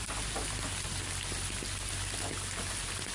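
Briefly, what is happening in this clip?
Steady forest rain: an even hiss with many separate drops ticking close by, and a low rumble underneath.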